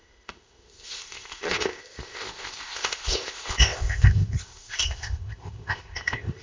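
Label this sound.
footsteps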